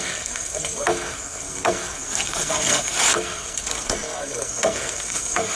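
A long blade chopping into a thin fallen wooden branch with regular strokes, about seven sharp chops a little under a second apart.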